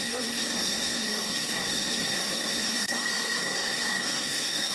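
Electric stand mixer running steadily, its motor giving a constant high whine as the beater whips a sugary mixture in a steel bowl.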